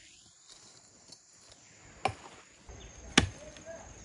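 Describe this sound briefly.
Chopping blows on wood: a few scattered strokes.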